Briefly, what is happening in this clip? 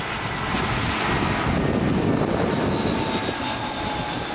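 Airbus A320 jet airliner on final approach passing low overhead.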